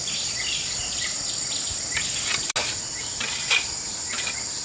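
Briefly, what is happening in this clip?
A steady, high-pitched drone of insects such as crickets or cicadas.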